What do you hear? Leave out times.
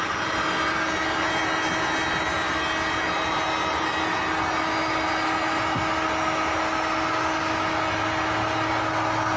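Handheld electric heat gun running steadily, its fan motor a constant whine, as it blows hot air onto a flattened PVC pipe rib to soften it for bending.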